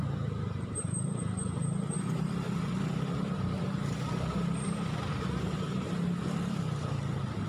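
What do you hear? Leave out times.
Motorcycle engine and surrounding city traffic, a steady rumble from riding among many other motorcycles.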